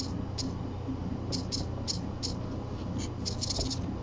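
Hands fiddling with jumper wires and their connectors: short, light scratchy clicks every few tenths of a second, coming in a quick cluster near the end.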